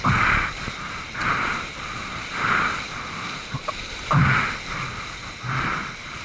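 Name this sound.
water splashing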